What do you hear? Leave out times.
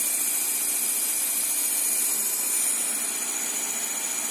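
Tissue-paper slitting machine running, its circular knives cutting the moving paper web: a steady, dense mechanical noise with a high whine over it.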